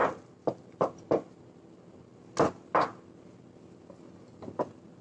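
Wooden spatula stirring and scraping thick rava kesari in a nonstick frying pan: a run of about eight short scrapes and knocks, the loudest two about halfway through.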